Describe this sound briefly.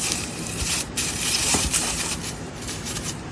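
Kitchen handling sounds while a sushi roll is rolled in a bamboo mat and sliced, over a steady low hum.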